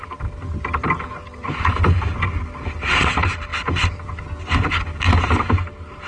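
Water lapping and slapping against a plastic kayak hull in uneven surges, over steady low wind noise on the microphone.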